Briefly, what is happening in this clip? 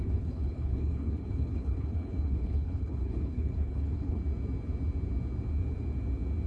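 Fokker 100 flight deck on final approach: a steady low rumble of airflow and engines, with a thin steady high tone above it.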